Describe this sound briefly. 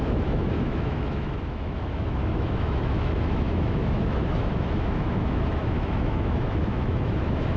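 Triumph Tiger 1200's three-cylinder engine running at road speed, heard under steady wind rush and tyre noise.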